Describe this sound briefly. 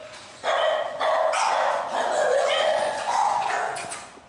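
American bully dogs barking repeatedly and excitedly from their kennel cages, one bark after another with short gaps.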